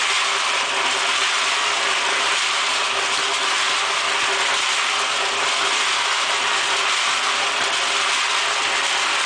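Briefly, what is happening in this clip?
Small electric concrete mixer running with a steady hum, its drum turning.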